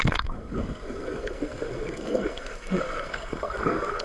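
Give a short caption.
Water sloshing and gurgling around a camera held at or just under the surface, muffled.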